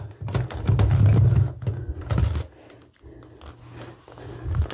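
Plastic baby dolls being picked up out of a bathroom sink and carried: a run of light clicks, knocks and rustling, busiest in the first half, over low handling rumble.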